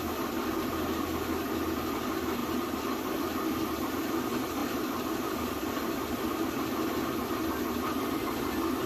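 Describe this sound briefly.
Air compressor running steadily to feed an air spray gun, with the spray gun hissing as it sprays paint.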